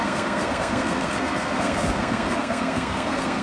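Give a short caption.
A colouring pen scratching on paper in many short, quick strokes as a drawing is coloured in, over a steady low hum.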